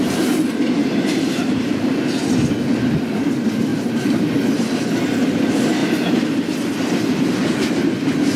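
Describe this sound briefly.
Freight train cars rolling past at steady speed, with continuous rumble and clickety-clack of steel wheels over the rail joints. Occasional faint, high wheel squeal.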